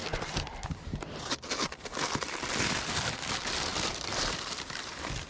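Crumpled newspaper packing rustling and crackling continuously as hands dig through it and pull wrapped items out of a cardboard box.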